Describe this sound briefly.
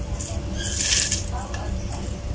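Fingers squeezing and rubbing chopped red onion and dried red chillies together against a plate: faint, intermittent rustling and squishing. Faint voices are heard now and then behind it.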